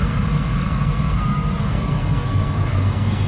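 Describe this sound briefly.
Rushing airflow in the cockpit of an ASK 21 glider diving steeply in a fast descent: a steady, loud, low rush with a faint high whistle over it.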